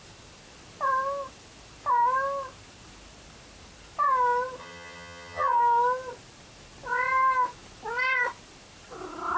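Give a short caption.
Domestic cat meowing over and over.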